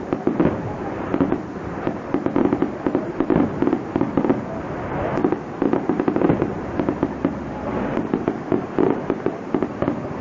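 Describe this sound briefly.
Aerial firework shells in a finale barrage.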